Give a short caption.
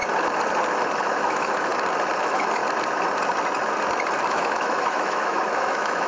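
Radio-controlled car driving on a dirt track, heard from a camera mounted on it: a steady, loud mechanical whir and rattle of its drivetrain gears.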